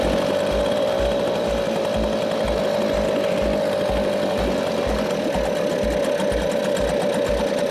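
Mariner 3.3 hp two-stroke outboard motor running steadily at idle, cold and just started, with its leg in a bin of water.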